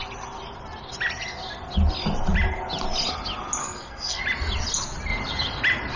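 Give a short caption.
Carving gouge and knife cutting into a green stick in short, irregular strokes, with knocks from the tool and stick being handled.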